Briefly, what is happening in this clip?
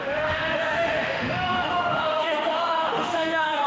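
Balls bouncing repeatedly on a gym floor as players dribble while running, amid a group of young people shouting and talking over each other, all echoing in a large sports hall.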